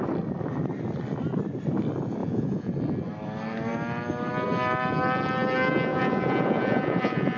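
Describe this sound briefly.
Extreme Flight Extra 300 LX radio-controlled aerobatic plane taking off and flying.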